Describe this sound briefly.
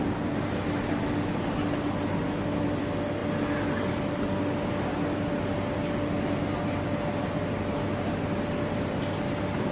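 Electric train standing at the platform, its fans and converters giving a steady hum and whir. Two low tones sit over an even rushing noise and do not change.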